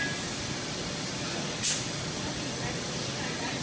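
Restaurant room noise: a steady low rumble, with a short sharp hiss about two seconds in.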